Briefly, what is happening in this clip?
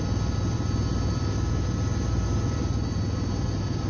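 Helicopter in flight heard from inside the cabin: a steady drone of rotor and engine, with a fast, even low throb from the rotor blades and faint steady whining tones above it.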